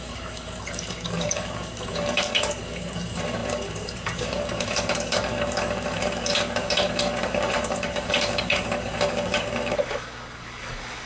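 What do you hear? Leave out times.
Kitchen tap running into a stainless steel sink, the water splashing off a knife blade held under the stream as it is rinsed.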